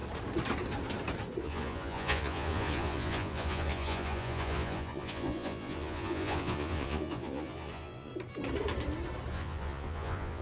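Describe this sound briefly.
Racing pigeons cooing, many calls overlapping one another without a break, with scattered sharp clicks and taps and a steady low hum underneath.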